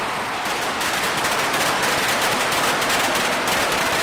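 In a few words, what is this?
firecrackers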